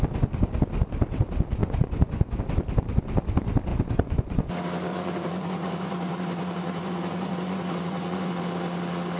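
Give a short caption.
Airflow rushing over a GoPro mounted on a spinning gyrocopter rotor blade, pulsing rapidly and evenly with the rotor's turning.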